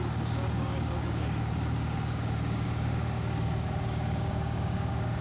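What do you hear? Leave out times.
Steady drone of a small single-engine airplane's engine and propeller heard from inside the cabin in level cruise, loud and unchanging in pitch.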